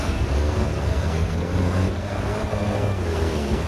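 Off-road 4x4's engine revving hard under load as it ploughs through deep mud and water, its pitch climbing, holding and then dropping again.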